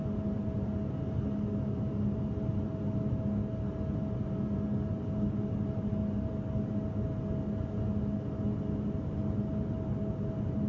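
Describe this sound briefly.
Steady, unchanging low drone, like a machine or engine hum, holding a constant pitch throughout.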